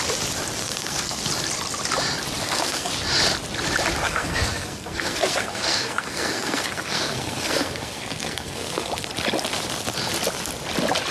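A hooked rainbow trout splashing and thrashing at the water's surface close to the bank as it is played in on a fly rod: irregular small splashes over a steady wash of noise.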